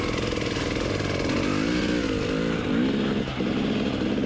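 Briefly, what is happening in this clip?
Enduro motorcycle engine running hard, its pitch rising and falling again and again as the throttle is opened and closed, with a couple of brief drops in loudness.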